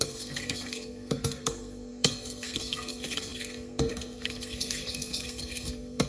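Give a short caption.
Metal spoon stirring a liquid marinade in a glass mixing bowl: soft wet stirring with scattered light clinks of spoon against glass, over a faint steady hum.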